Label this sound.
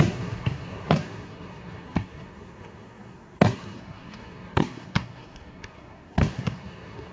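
fireworks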